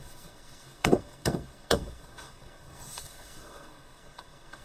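Wooden log rafters knocking against each other as a rafter is worked into place in the roof frame: three sharp wooden knocks about a second in, then a few fainter taps near the end.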